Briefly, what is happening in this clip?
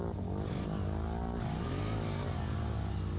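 Can-Am ATV engine running close by, its pitch rising and falling with small throttle changes.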